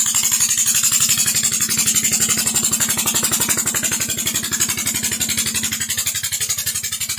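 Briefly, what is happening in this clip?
Petter diesel engine running steadily as it drives a tube well pump, a continuous low chugging, over a hiss of rushing water.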